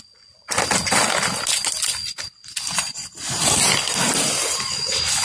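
Close rustling and scraping of a cat scuffling right against the phone and the woven bamboo tray, with a few sharp clicks a little after one and a half seconds in, then steadier rustling to the end.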